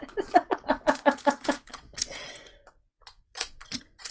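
Foil Pokémon booster pack wrapper crinkling and clicking as it is handled and torn open, loudest in a burst of tearing near the end. Over the first half an excited voice gives a quick run of short sounds.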